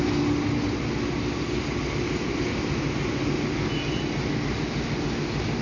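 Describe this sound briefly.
Sri Lanka Railways W2A diesel locomotive engine running with a steady low drone.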